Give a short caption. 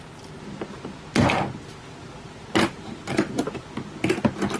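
Handling noise from a hard plastic tool case: a series of separate knocks and clicks as the case is handled and set down.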